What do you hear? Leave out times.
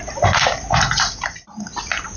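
Footsteps, rustling and handling noise of a group walking.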